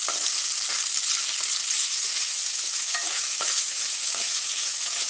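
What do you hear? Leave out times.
Sliced shallots, curry leaves and fennel seeds sizzling steadily in hot oil, freshly added and being sautéed. A wooden spatula scrapes and knocks against the pot as it stirs them, over and over.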